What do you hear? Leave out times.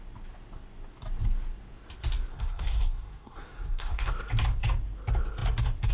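Computer keyboard typing.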